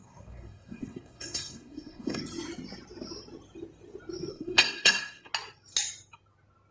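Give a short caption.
Handling and rustling.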